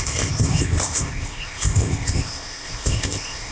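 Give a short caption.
Typing on a computer keyboard: a run of irregular key clicks as a command is entered.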